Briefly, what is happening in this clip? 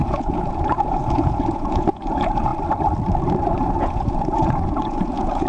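Underwater ambient noise picked up by a camera held below the surface.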